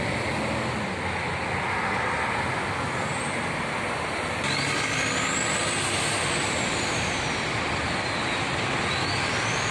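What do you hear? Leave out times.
Steady city road traffic.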